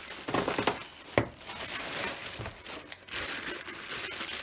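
Clear plastic bag crinkling and rustling in irregular bursts as a MIDI keyboard controller wrapped in it is handled and pulled out, with one sharp knock about one and a half seconds in.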